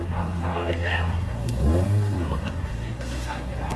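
A steady low engine hum runs throughout, with indistinct voices talking over it.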